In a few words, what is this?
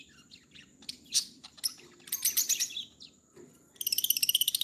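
lovebird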